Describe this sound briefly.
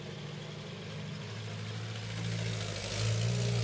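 Series 3 Land Rover engine running as the pickup climbs a grassy hill, its pitch rising and falling with the throttle.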